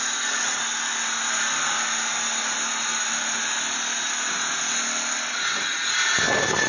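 Belt-driven, water-fed circular stone-cutting saw running and cutting stone slabs, a steady hiss over a low motor hum. About six and a half seconds in there is a short, louder noisy burst.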